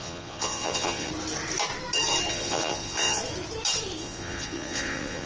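A metal slotted spoon clinks and scrapes against a metal kadai as chopped vegetables are stirred while sautéing. About eight sharp knocks come irregularly between about a half and three and a half seconds in, the loudest near the end of that run.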